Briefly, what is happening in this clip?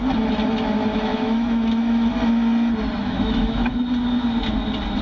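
Rallycross car's engine, heard from inside the cabin, running hard at high revs.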